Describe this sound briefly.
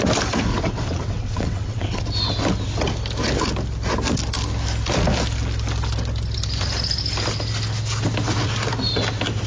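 Insulated portable air-conditioner exhaust hose, wrapped in foil and bubble wrap, crinkling and rustling as it is handled and fitted into place, with scattered knocks and taps. A low steady hum runs underneath.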